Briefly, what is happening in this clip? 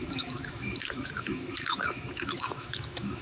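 A pickle being chewed close to the microphone: irregular crunches and mouth clicks.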